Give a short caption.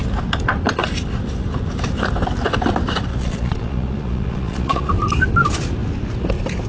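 Scattered light clicks and knocks of hands and parts being handled, over a steady low hum.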